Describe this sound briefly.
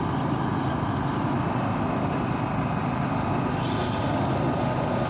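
Steady low drone of distant engines.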